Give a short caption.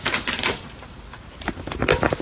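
Light handling noises.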